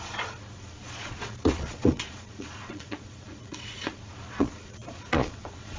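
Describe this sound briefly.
Scattered knocks and clunks from handling a Myford ML10 lathe's cast-iron tailstock as it is fitted back onto the lathe bed, several sharp single knocks.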